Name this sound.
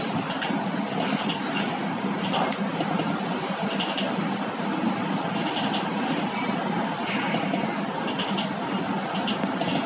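computer mouse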